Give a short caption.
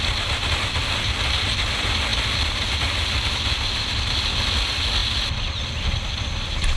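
Riding noise of a KTM Duke 390 motorcycle at road speed: a steady rush of wind on the microphone over the running single-cylinder engine.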